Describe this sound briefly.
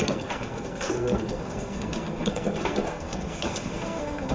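Computer keyboard typing: a run of irregular key clicks, now quick, now spaced out.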